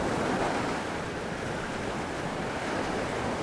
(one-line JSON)
{"title": "Benalmádena, España - Waves breaking / Olas rompiendo", "date": "2012-07-18 08:30:00", "description": "Waves breaking / Olas rompiendo", "latitude": "36.58", "longitude": "-4.57", "altitude": "15", "timezone": "Europe/Madrid"}